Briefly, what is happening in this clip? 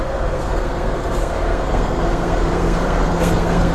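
Diesel shunting locomotive S-291 approaching under power.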